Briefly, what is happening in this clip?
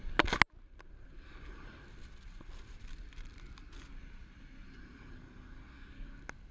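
Toyota Tundra pickup's engine running at a distance as it drives across sand, mixed with wind and handling noise on the microphone.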